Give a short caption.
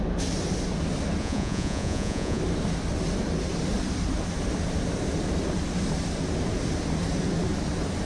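Paint booth running: steady rumble of the booth's air handling, overlaid with the hiss of a spray gun that stops briefly a handful of times as the trigger is released and resumes.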